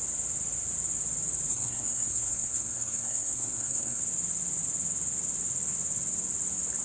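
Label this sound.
insects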